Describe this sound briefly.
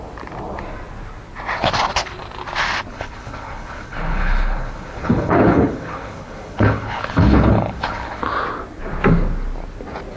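Irregular knocks, thuds and rustles of movement and handling.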